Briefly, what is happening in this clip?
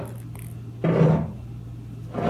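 Ping pong ball clattering and rolling on a hard surface as a cat bats it about: four short rattling bursts, two with sharp clicks, over a steady low hum.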